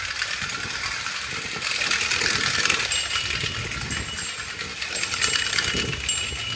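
Lionel 1103 Peter Rabbit Chick Mobile, a clockwork tinplate hand car, running along O gauge tinplate track: a steady metallic whirring and rattling of the wind-up motor and the wheels on the rails.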